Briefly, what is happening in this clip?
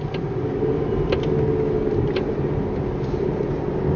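Car engine and tyres heard from inside the cabin while driving up a narrow, winding road.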